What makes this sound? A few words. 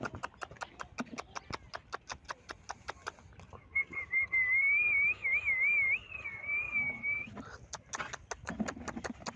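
whistling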